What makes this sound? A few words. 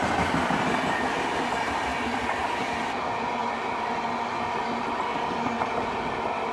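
passenger train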